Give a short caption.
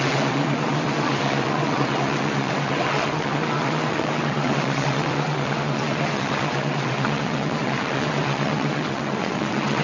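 Steady low engine drone of a large cabin cruiser running through rough inlet waves, over the rushing of spray and breaking water and some wind.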